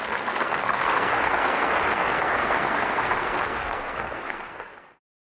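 Audience applauding steadily. The applause fades a little, then cuts off abruptly about five seconds in.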